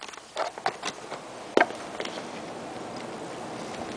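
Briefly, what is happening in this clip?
Irregular clicks and rustles of a wire lead being handled and reconnected to a home-built Newman motor's circuit.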